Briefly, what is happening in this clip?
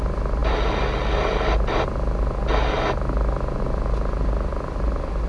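Car engine idling while stopped in traffic, heard from inside the cabin as a steady low rumble with a faint hum.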